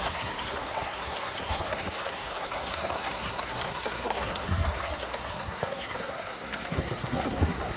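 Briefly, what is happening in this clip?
Shallow stream flowing steadily over stones. A few brief low thumps come through.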